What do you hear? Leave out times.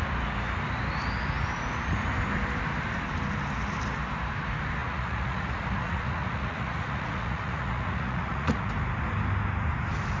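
Steady outdoor background rumble and hiss, like distant traffic.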